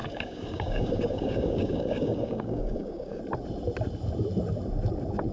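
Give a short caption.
Scuba diver breathing through a regulator underwater.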